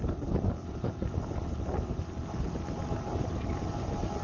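Motorboat engine running steadily under way while towing, with the rush of the churning wake water.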